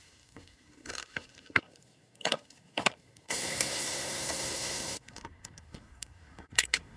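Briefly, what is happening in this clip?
Clicks, knocks and clatter of metal sandwich makers and utensils on a camp stove, including a quick run of about eight clicks.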